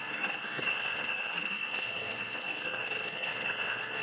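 G scale model diesel locomotives running along garden track, giving a steady high-pitched whine.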